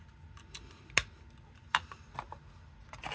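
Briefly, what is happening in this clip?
Handling noise from unboxing a phone charger set.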